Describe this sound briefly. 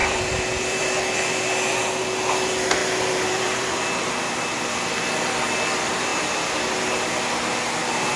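Shop-Vac Contractor 92L500A 12-gallon, 5.5 HP wet/dry vacuum running steadily, sucking dirt and debris off a concrete floor through its wand, with a steady motor whine over the rush of air and an occasional sharp tick.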